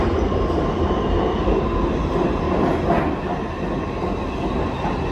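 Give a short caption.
New York City subway train running on steel rails.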